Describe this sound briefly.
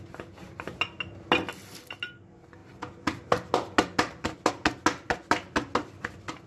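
Wooden rolling pin rolling out roti dough on a round wooden board, knocking and clacking against the board.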